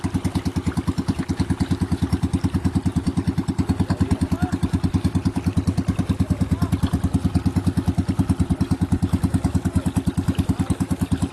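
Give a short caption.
Small engine of a motorized outrigger boat chugging steadily in a rapid, even pulse at constant speed.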